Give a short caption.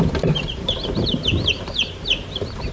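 Baby chicks peeping.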